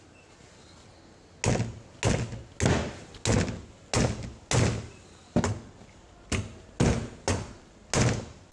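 Rubber mallet striking a loaded speargun handle held at 60 kg of tension: about a dozen sharp knocks, starting about one and a half seconds in and coming a little under two a second. The trigger mechanism holds through the blows without misfiring.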